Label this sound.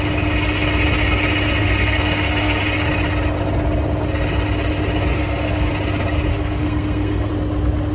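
lathe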